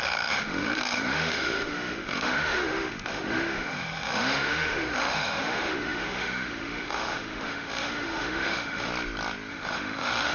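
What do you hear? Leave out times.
Dirt bike engine revving up and down under hard riding, its pitch rising and falling again and again with throttle and gear changes, heard up close from the bike itself.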